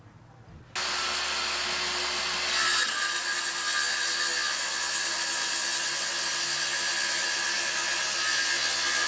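Festool HKC 55 18V cordless circular saw starting up about half a second in and running at steady speed as its blade cuts through a timber block.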